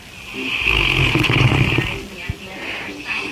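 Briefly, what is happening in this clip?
Large mastiff-type dog snoring in its sleep.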